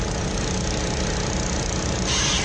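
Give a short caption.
A Ram pickup's V8 engine running at a drag strip: a steady rumble.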